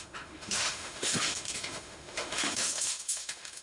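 Metal skillet pan clanking and scraping as it is handled and set down among broken glass, with a few sharp clinks.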